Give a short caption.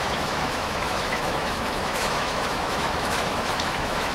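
Light rain falling steadily outside: an even pitter-patter of drops.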